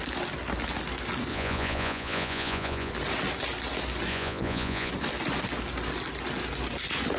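Plastic packaging rustling and crinkling in irregular crackles as it is handled and pulled open.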